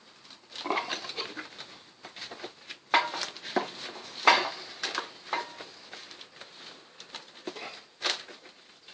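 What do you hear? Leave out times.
Irregular clicks, knocks and scrapes of a screwdriver and gloved hands on the plastic lid of an Opel Vectra B's air filter housing as its clips are pressed back into place.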